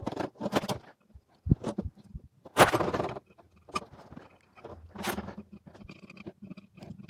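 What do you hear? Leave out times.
Thin metal counterpoise radial rods being fitted into the hub of a Xiegu VG-4 vertical antenna's aluminium bottom section: irregular metallic clicks, taps and scrapes.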